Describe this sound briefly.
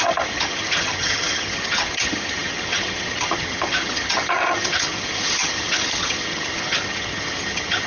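Hot wire cutter working slowly through a styrofoam block, giving irregular small clicks and crackles over a faint hiss.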